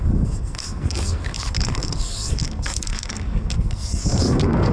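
Aerosol spray-paint can hissing in many short strokes as paint is sprayed onto a train carriage's steel side, over a steady low rumble. A louder rushing noise sets in near the end.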